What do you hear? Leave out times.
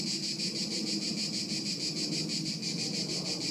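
A chorus of singing insects.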